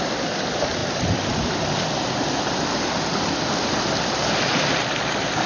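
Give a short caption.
Shallow river running fast over rocks, a steady, close rush and splash of water.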